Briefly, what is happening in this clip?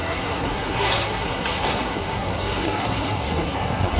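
Shopping cart's wheels rolling and rattling steadily across parking-lot asphalt, with a few louder clatters.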